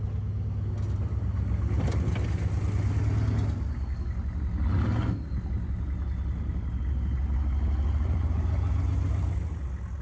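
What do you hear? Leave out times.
Straight-piped 6.5 L Detroit turbo-diesel V8 of a Chevy K2500 working under plowing load, its note rising and falling as the throttle comes on and off, with a faint turbo whistle gliding in pitch at times.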